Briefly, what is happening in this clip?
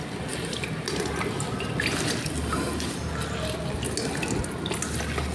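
Liquid dripping and trickling from a wad of wet filter cotton wool as gloved hands squeeze it out over a plastic colander: scattered small drips and squelches.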